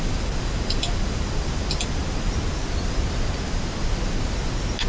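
A few faint short clicks, the sharpest about five seconds in, over a low steady background hiss.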